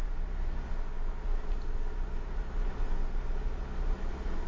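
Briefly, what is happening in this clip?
A taxi's engine and tyre noise heard from inside the cabin while driving: a steady low rumble.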